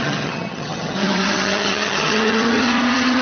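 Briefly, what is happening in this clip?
Historic sports-racing cars passing one after another on a wet circuit, engines rising and falling in pitch as each accelerates and goes by, over a hiss of spray from the tyres.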